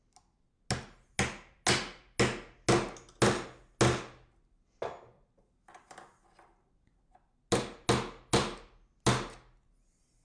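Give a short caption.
Hammer tapping a bearing into a tight-fitting 3D-printed plastic part on a wooden table.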